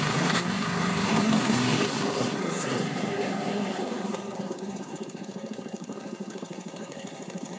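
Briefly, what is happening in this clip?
Riding lawn mower engines running.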